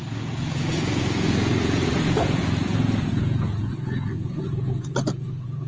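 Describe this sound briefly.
A motor vehicle passes.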